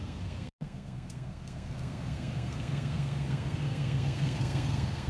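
Street traffic: a low, steady rumble of vehicle engines running close by, with an engine hum that grows stronger in the second half. The sound drops out completely for a moment twice.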